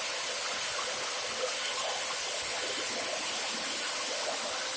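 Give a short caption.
PET bottle grinder running steadily, a constant dense noise with a steady tone, broken by scattered short cracks as plastic bottles fed into the hopper are chopped up.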